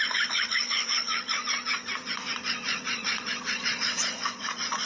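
Rapid, rhythmic laughter at about six pulses a second, over a steady low hum.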